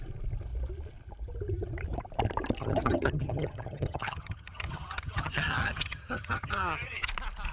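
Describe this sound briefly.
Underwater camera audio during a spearfishing dive.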